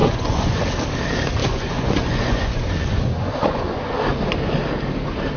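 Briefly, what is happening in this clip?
Wind buffeting the microphone over the rumble of an off-road vehicle riding down a rough dirt trail, with a few knocks as it goes over bumps.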